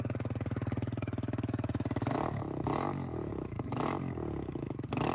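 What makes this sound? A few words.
motorcycle exhaust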